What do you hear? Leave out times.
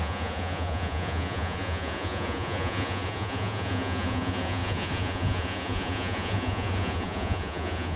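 Norfolk Southern GE Dash 9-40CW diesel locomotive, with a Union Pacific unit trailing, rolling slowly past with a steady, deep engine rumble and the rolling noise of the wheels on the rails.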